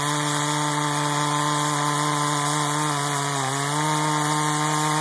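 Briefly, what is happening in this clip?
Stihl MS440 two-stroke chainsaw with a 30-inch bar cutting through a large log round at full throttle, its pitch wavering under load.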